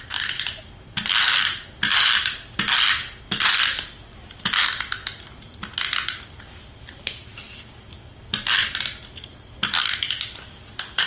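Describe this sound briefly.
Clear adhesive tape being pulled from a handheld dispenser and pressed onto cardstock.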